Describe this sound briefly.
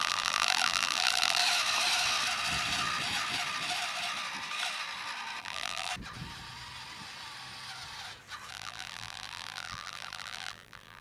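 Radio-controlled model Fendt tractor with a trailer driving through a muddy puddle, its motor and gears whining with a wavering pitch. The whine fades as the tractor moves away and grows louder again as it comes back close.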